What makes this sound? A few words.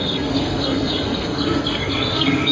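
bird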